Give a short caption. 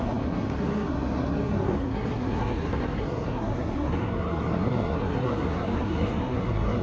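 Racing kart engine heard from on board, running hard throughout, its pitch rising and falling as the driver accelerates out of and lifts into the corners.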